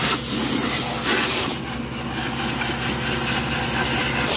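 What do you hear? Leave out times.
Compressed-air blow gun hissing as it blows debris out from around a truck fender.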